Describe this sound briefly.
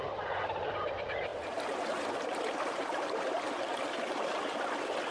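Rainforest nature sounds.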